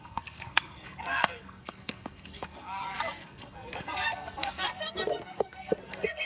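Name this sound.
pickleball paddle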